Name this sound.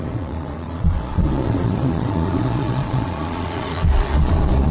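drone music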